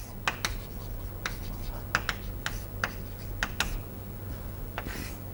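Chalk writing on a chalkboard: a run of short, irregular taps and scratchy strokes as words are written, over a low steady hum.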